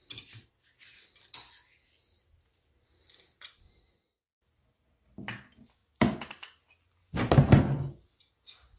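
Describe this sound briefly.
Steel spanners clinking and clattering against each other and on the metal fittings of a motorcycle rear shock's reservoir hose as the hose is undone and handled: many quick sharp clinks.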